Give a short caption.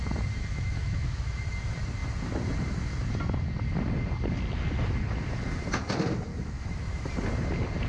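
Wind buffeting the microphone over the steady drone of a rescue vessel's engines and the sea.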